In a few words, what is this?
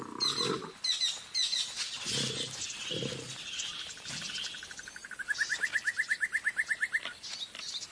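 lion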